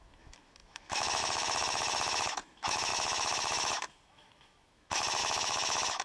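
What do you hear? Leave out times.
Airsoft rifle firing four rapid bursts on full auto, the last one the shortest.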